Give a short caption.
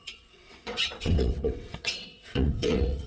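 Rubber double-bellows air bag being pushed and worked up into a car's front spring pocket, rubbing and bumping against the metal frame and control arm in irregular scrapes and knocks.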